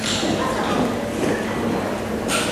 Lyon, Passage de l'Argue
Lyon, Passage de lArgue
Minidisc recording from 1999